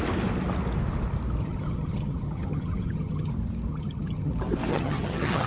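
Steady wind rumble on the microphone over the wash of choppy sea water, with a few faint sharp ticks.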